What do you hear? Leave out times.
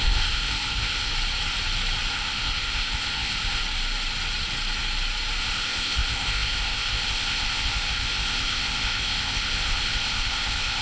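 Volvo FH16 700 truck cruising at steady road speed: a continuous mix of engine, tyre and wind noise with a strong low rumble, unchanged throughout.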